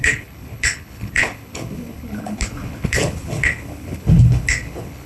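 A series of sharp clicks or taps, about two a second, with a couple of short pauses.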